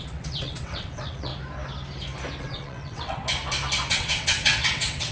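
Small birds peeping with short falling chirps a few times a second, then, about three and a half seconds in, a fast run of sharp clicks, the loudest part, over a steady low hum.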